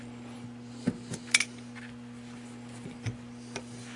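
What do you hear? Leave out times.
Small metal clicks and clinks of 1851 Navy revolver parts being handled and set down on a workbench: a handful of short scattered taps over a steady low hum.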